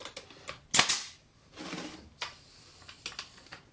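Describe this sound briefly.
Pneumatic brad nailer firing brads into cedar boards.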